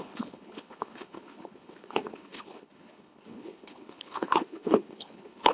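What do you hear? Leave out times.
Close-up crunching of chalk and Uzbek clay being bitten and chewed.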